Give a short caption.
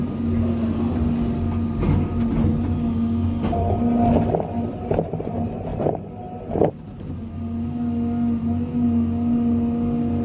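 John Deere 350D excavator's diesel engine and hydraulics running steadily under load, heard from inside the cab.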